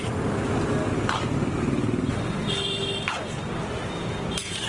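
A metal spatula stirring and scraping a thick chicken filling around a large iron kadai, with scrapes against the pan a few times, over steady street traffic noise. A brief high tone sounds about halfway through.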